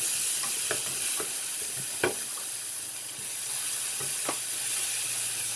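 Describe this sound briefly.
Onion-tomato masala sizzling in a nonstick pot, with a little water just added to fry the spices. A wooden spatula stirs it, knocking and scraping against the pan at irregular intervals.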